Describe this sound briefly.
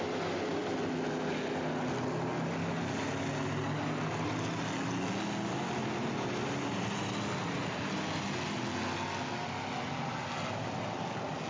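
Several dirt-track race car engines running together as a pack laps the oval, loud and continuous, with overlapping engine notes rising and falling in pitch as the cars pass.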